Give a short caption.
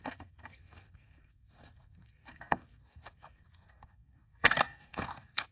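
Irregular clicks, metallic clinks and scraping of hand-tool work with a screwdriver at a car's firewall, mixed with rustling from handling.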